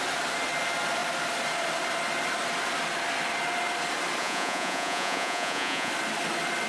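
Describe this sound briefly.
Electric floor-screening machine running steadily, its motor giving a constant whine over a dense mechanical rush.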